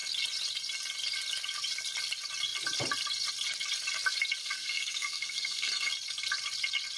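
Cooking oil heating in a wok, a steady dense sizzle with fine crackles and pops, and one sharper click about three seconds in.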